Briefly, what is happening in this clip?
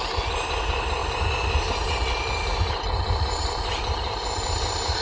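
Radio-controlled model hydraulic excavator and tipper truck working: a steady mechanical whine with engine-like rumble all through.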